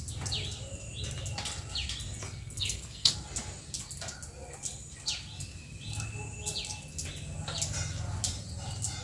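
Birds chirping: short, high chirps that slide downward, repeated every second or so, over a steady low rumble.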